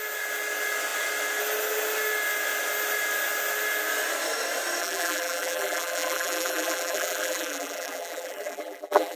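Electric drill in a homemade drill press running and boring a small hole through a plywood block, a steady motor whine that spins up at the start and dies away near the end. A sharp click comes just before it stops.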